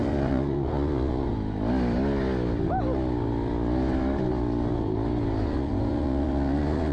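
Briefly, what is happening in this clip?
Kawasaki 110 dirt bike's engine running under the rider, its pitch rising and falling again and again with the throttle.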